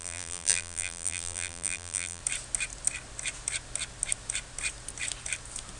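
A steady run of light clicks, about three a second, from computer input used to scroll down a spreadsheet, over a low steady hum.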